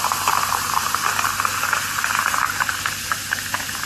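Freshly carbonated soda poured from a plastic SodaStream bottle into a glass mug over ice: a fizzing pour with a dense patter of small crackling pops that thins out toward the end.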